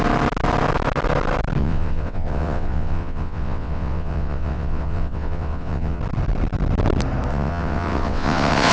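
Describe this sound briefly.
Turbocharged air-cooled VW Beetle engine pulling hard under acceleration, climbing in pitch through each gear with breaks at the shifts, heard from on board and very loud.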